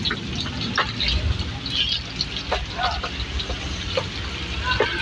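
Street ambience on a wet road: a steady low rumble of passing traffic with scattered short clicks and chirps.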